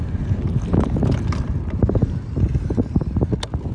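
Bicycle rattling and clicking over rough pavement while being ridden, irregular knocks over a low rumble.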